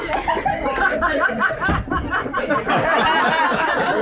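Audience laughing and chattering, with quick repeated bursts of laughter in the middle.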